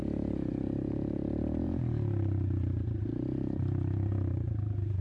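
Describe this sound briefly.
Apollo RFZ pit bike's single-cylinder four-stroke engine running under way, the revs rising and falling with the throttle over rough ground, with rattling from the bike.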